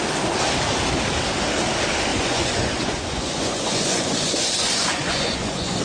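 Wind rushing over the microphone and choppy sea washing, heard from the deck of a sailing catamaran. There is a brief louder hiss about two-thirds of the way through and a sharp tick near the end.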